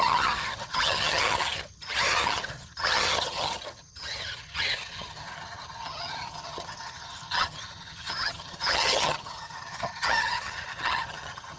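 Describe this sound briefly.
Brushless motor and geared drivetrain of a 1/16-scale HBX 16889A Pro 4x4 RC truck running in many short, stop-start bursts of throttle.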